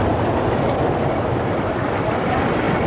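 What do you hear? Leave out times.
Steady rush of a small waterfall and shallow stream flowing over rock.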